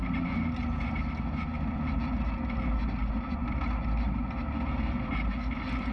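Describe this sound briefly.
Side-by-side UTV engine running steadily while driving along a rough dirt trail.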